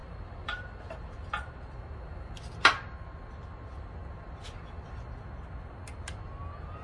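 Small sticks and the stove's metal body clicking and knocking as the BioLite CampStove 2 is loaded and handled, with one sharp click about two and a half seconds in. Near the end a faint whine rises in pitch and then holds steady: the stove's built-in fan.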